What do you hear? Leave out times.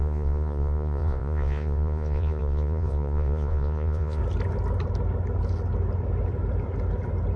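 Steady low drone of a distant boat engine.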